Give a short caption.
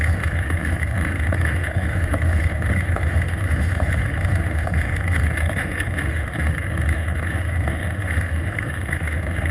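Steady low rumble of wind buffeting a helmet-mounted GoPro's microphone during a downhill bicycle descent.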